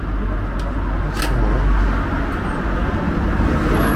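Steady rumble of street traffic, growing slightly louder, with a single sharp click about one and a half seconds in.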